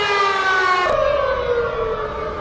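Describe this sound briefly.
Sirens sounding the 09:05 moment of silence for Atatürk.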